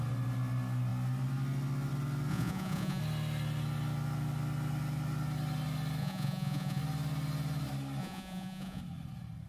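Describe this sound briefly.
Two small single-cylinder commuter motorcycles, a Hero HF Deluxe and a Bajaj 100 cc, held at high revs under load while they pull against each other on a tow rope. The engines run loud and steady.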